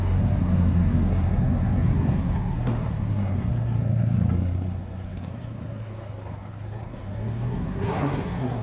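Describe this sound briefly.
Polaris Slingshot three-wheeled roadster's engine running under way, heard from the open cockpit, its pitch rising and falling as it speeds up and shifts.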